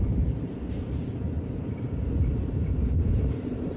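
Freight train pulling out of the station, a steady low rumble of rolling wagons with a few heavy knocks.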